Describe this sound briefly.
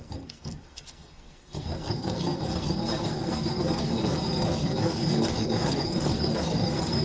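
Stone pestle grinding dry seeds and salt in a stone mortar: a few light knocks.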